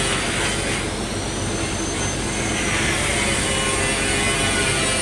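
Steady mechanical running noise like an engine, with a faint high whine that rises and falls about a half to two and a half seconds in.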